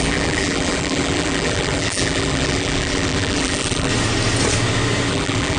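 Bangles on a wrist clinking briefly three times as hands unfold and handle a folded saree, over a steady low hum.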